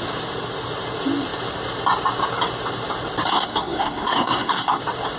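Onions and bell peppers sizzling steadily in a frying pan. About two to four and a half seconds in, a run of sharp clicks and clatters as things are handled in a wooden overhead cabinet.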